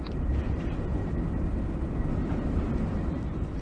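Steady low-rumbling room noise with a faint thin high whine above it, unchanging throughout.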